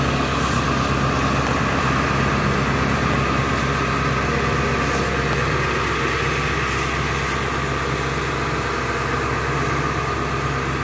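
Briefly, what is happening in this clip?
Steady mechanical hum of a running machine.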